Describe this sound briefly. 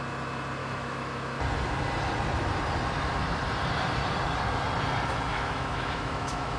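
Military aircraft engines running on an airfield flight line: a steady, fairly loud hum of many tones over a rumble.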